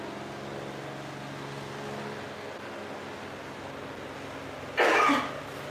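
A person coughs once, loudly and close by, about four and a half seconds in, over a steady low hum.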